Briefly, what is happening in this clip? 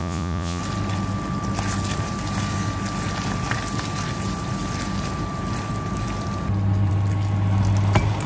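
Cream sauce bubbling and spattering in a nonstick frying pan while a silicone spatula stirs and scrapes it, over a low electric hum that cuts in and out.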